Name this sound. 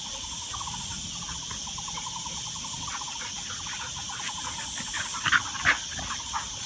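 cicada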